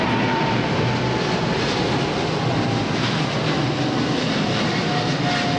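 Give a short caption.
Aircraft engines running: a steady rushing noise with a faint whine that slowly drops in pitch.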